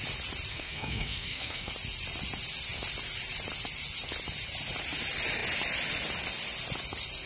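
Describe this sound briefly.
A chorus of cicadas in a steady, high-pitched, unbroken buzz, with footsteps on a road low underneath.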